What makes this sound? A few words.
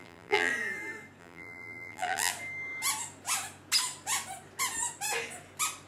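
squeaky shoes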